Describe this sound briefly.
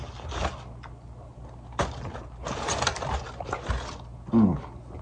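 Close-miked eating of a chicken gyro in pita: chewing and biting, with the paper-and-foil wrapper crinkling as it is handled.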